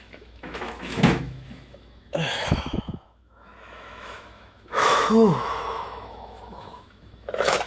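A man's tired groan and sighs, one falling in pitch about five seconds in, over the rustle of a fabric tote bag being handled, with a low thump about two and a half seconds in.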